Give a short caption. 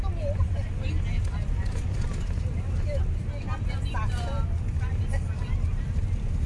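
Steady low drone of a moving coach bus heard from inside the passenger cabin, with quiet scattered chatter of passengers over it.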